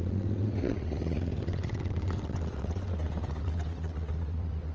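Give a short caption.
City street traffic.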